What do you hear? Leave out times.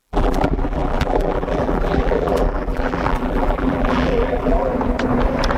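Ice hockey practice heard through the goalie's body-worn Bluetooth microphone: skates scraping the ice, sharp clacks of sticks and pucks, and players' voices in the background.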